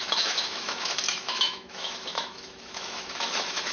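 Doritos tortilla chips crushed by hand in a stainless steel mixing bowl, giving a run of irregular dry crunching and crackling as the chips break and rub against the metal, with a couple of brief lulls midway.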